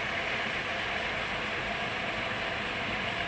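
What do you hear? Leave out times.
Diesel engine of a parked coach bus idling steadily.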